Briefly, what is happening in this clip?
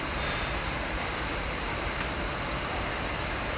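Steady factory ambience: a dense, even machinery rumble, strongest in the low end, with a faint high whine held throughout and a few light clicks.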